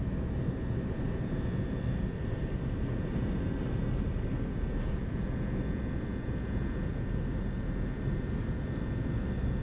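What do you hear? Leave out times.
Boeing 737-200's Pratt & Whitney JT8D turbofan engines at takeoff thrust, heard from inside the cockpit during the takeoff roll. A steady, dense rumble with a thin, steady whine riding above it.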